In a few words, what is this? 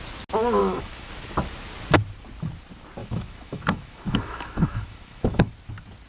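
boat knocks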